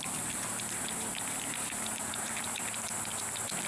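Cats lapping and licking up raw egg: faint, irregular small wet clicks, several a second.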